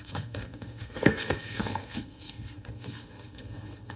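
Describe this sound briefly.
Paper banknotes and a clear plastic cash-envelope pocket rustling and crinkling as the bills are pulled out and counted by hand. It is soft and scattered, with a few sharper little ticks spread through.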